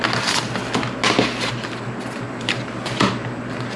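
Paper sticker sheets being handled and laid down: soft rustling of paper with a few sharp taps and clicks.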